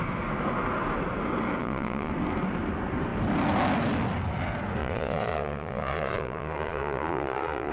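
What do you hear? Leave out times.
F-16 fighter jet engine noise during a display flight.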